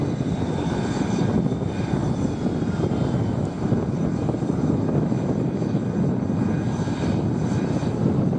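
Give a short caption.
Aero L-39 Albatros jet trainers taxiing, their turbofan engines running in a steady loud rush with a faint high turbine whine that drifts in pitch.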